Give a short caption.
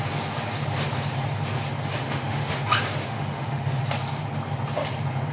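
A steady low hum runs throughout, under intermittent rustling of plastic bags.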